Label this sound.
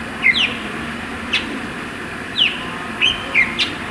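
songbird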